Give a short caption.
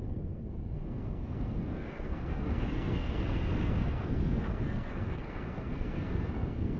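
Airflow buffeting the microphone of a pole-mounted camera on a paraglider in flight: a loud, steady wind rumble.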